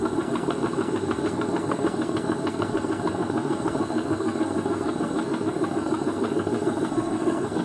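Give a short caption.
Beko front-loading washing machine spinning its drum at a steady speed: a constant mechanical hum from the motor and drum, unchanging throughout.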